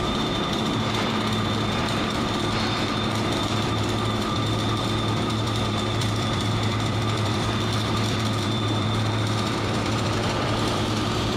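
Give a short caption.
Electric arc welding running without a break: a loud steady deep hum under a dense, even crackle, with a faint high whine above it.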